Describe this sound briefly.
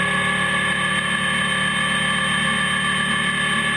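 Honda NC700X parallel-twin motorcycle engine running at a steady cruise, heard from a camera mounted on the bike.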